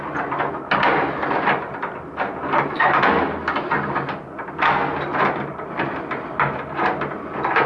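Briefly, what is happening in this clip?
A key turning in a euro cylinder door lock, with the lock and latch giving a series of sharp clicks. Birds call outside through the open door.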